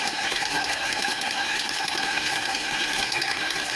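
KitchenAid stand mixer running steadily, its paddle beating thick peanut butter cookie dough in a steel bowl: a steady motor and gear hum of several tones with a fast, even ticking over it.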